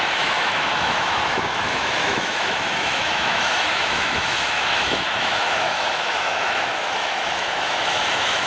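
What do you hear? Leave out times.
Boeing 737-800's CFM56-7B jet engines running at taxi power as the airliner taxis past: a steady loud whine and rush.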